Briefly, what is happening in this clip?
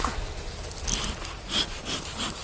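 A few sharp knocks and clicks.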